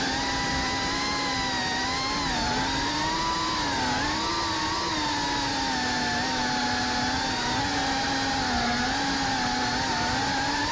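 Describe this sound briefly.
FPV racing quadcopter's electric motors and propellers whining, heard from the drone itself, the pitch rising and falling constantly as the throttle changes during low flight.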